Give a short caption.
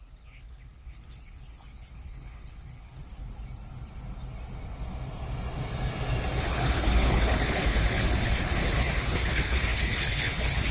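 Goods train running along the track.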